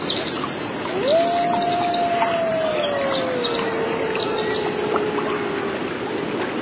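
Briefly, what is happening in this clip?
Outdoor nature ambience fading in after a brief silence: birds chirping and twittering high up over a steady rushing hiss.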